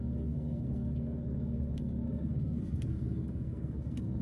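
Small boat's engine running steadily with a low, even drone, and a few faint clicks over it.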